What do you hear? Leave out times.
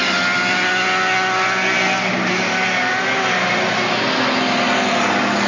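Race trucks' engines running at speed around a dirt oval during a feature race.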